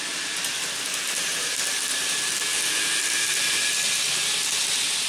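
N gauge model train (Popondetta's Tobu 500 series Revaty) running along the track: a steady hiss of wheels and motor with faint rapid clicks, getting a little louder toward the middle.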